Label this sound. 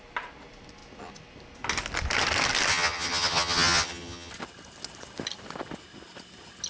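plastic packaging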